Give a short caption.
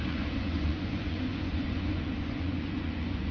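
Train running by: a steady, heavy rumble that slowly fades.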